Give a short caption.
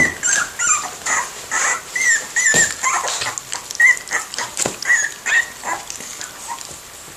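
Three-week-old puppies squeaking and whimpering in many short high calls, with scuffling and crinkling of newspaper underfoot.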